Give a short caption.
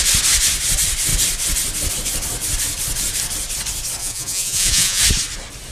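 Sandpaper held flat under the hand, with no block, rubbed quickly back and forth over a primed, guide-coated car dash panel: a steady scratchy hiss with every stroke.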